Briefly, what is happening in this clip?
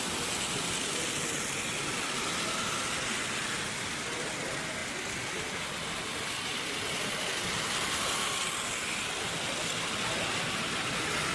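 Playcraft electric model trains running on a layout.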